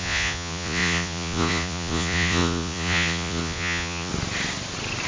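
Domestic cat purring softly, a steady low pulsing hum, while being brushed. Soft brush strokes through the fur come about every two-thirds of a second.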